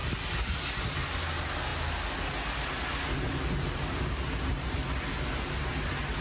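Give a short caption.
Thunderstorm.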